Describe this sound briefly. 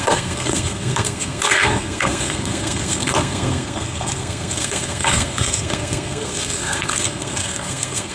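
Dry cement and dirt balls crushed and crumbled by hand, giving irregular gritty crunches and crackles.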